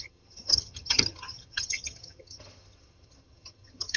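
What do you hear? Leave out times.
Goat head and legs being scraped clean: bouts of quick scraping strokes separated by short pauses, with a few dull knocks.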